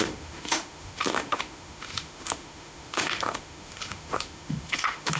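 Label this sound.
slime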